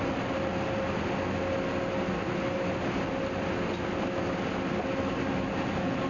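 Drilling rig machinery running loud and steady: a dense engine drone with a constant steady tone over it.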